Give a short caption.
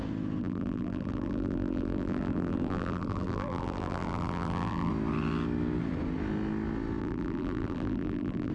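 Yamaha dirt bike engine running while ridden down a paved street, its pitch climbing under throttle and dropping back several times as it shifts gears or backs off.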